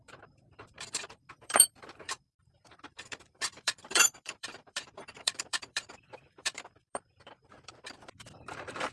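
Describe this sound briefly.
Metal clinks, knocks and rattles of hand tools and wheel parts as the rear wheel of a Honda Wave motorcycle is taken off.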